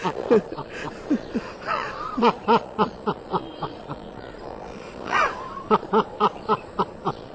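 A person laughing in three spells of quick, rhythmic ha-ha pulses, about three or four a second, with short pauses between the spells.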